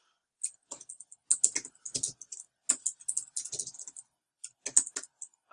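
Typing on a computer keyboard: a fast, irregular run of key clicks as a short line of text is typed, with a brief pause about four seconds in before a last few keystrokes.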